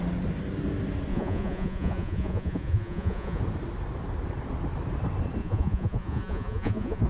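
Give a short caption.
Wind rushing over a handlebar-mounted action camera's microphone on a moving road bike, a steady low rumble mixed with the sound of surrounding road traffic.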